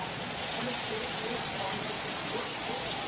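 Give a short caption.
Heavy rain pouring down steadily, an even, unbroken hiss.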